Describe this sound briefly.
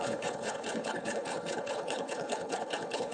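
Domestic sewing machine free-motion quilting.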